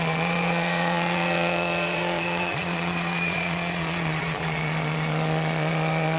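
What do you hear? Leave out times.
Porsche 996 GT3 RSR race car's 3.6-litre flat-six engine at full throttle, its pitch climbing and dropping sharply at several quick upshifts.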